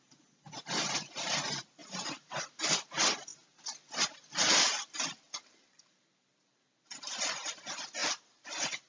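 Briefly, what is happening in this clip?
Cats pawing and nosing into a crinkly orange fabric cat toy, making irregular bursts of rustling and crinkling.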